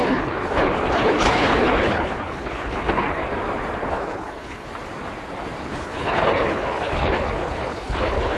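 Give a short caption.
Explosive demolition of steel dockyard cranes.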